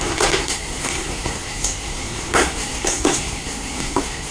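A Shoei NXR full-face motorcycle helmet being handled and worked at inside: a handful of short sharp clicks and snaps with soft rustling, the loudest about two and a half seconds in.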